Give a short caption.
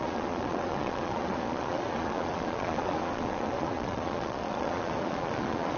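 Fast-flowing river rushing and splashing over rocks and riffles at its bank: a steady, unbroken rush of water.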